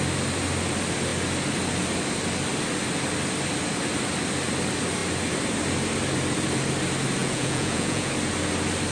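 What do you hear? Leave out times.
Steady hum and whir of a dual-cable detachable gondola's station machinery: the tyre conveyors and haul rope drive carrying cabins slowly around the terminal turnaround. Under it runs a low drone that wavers slightly.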